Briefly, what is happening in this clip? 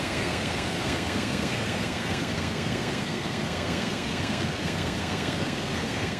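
Steady rushing of the Lehner waterfall's mountain torrent, loud and unbroken.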